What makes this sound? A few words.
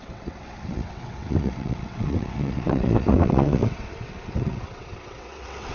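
car engine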